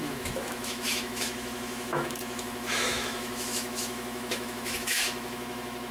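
Tools and small engine parts handled by hand at a workbench: a few clicks and short rustles, the sharpest click about one and a half seconds in and a brief rustle about four and a half seconds in, over a steady electrical hum in the shop.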